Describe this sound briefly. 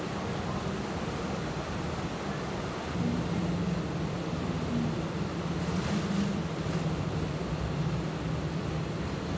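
Water rushing and churning through a river rapids ride channel, a loud, steady rush of white water.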